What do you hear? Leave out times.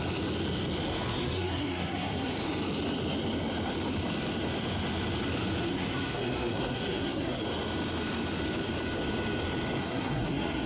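Freight cars of a long mixed freight train rolling past, steel wheels clacking over the rail joints over a steady rumble and rattle.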